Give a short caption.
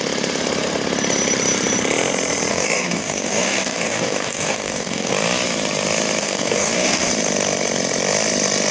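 Radio-controlled model plane's 40cc DLE two-stroke gas engine. It is first heard in flight overhead, its pitch rising and falling as it passes.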